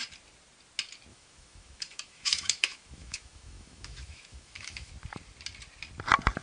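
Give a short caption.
Plastic Lego Technic gear train of a 42025 cargo plane model whirring and clattering with fast clicks as the model is worked, in two long stretches.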